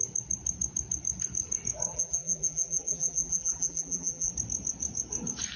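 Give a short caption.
Cricket chirping in a fast, steady, high-pitched rhythm.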